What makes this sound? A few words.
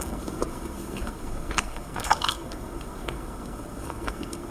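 eating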